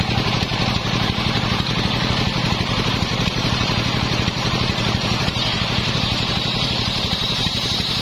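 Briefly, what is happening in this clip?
Homemade belt-driven table circular saw ripping a sengon plank. Its drive motor hums steadily under the high hiss of the blade cutting the wood.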